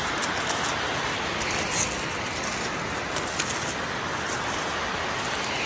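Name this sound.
river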